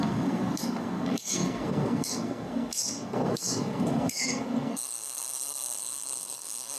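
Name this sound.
MIG welder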